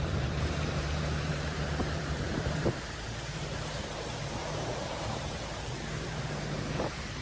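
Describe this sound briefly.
Steady rushing noise of muddy floodwater pouring along a road.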